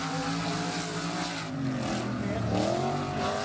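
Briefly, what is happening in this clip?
Several rear-wheel-drive autocross stock cars racing on a dirt track, their engines revving and the pitch rising and falling as they slide through the turns, over a rush of tyre and dirt noise.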